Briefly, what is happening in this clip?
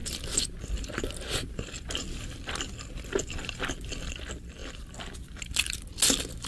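Close-miked ASMR eating of a spicy beef-rib and vegetable meal: wet chewing, biting and crunching with many sharp mouth clicks and smacks.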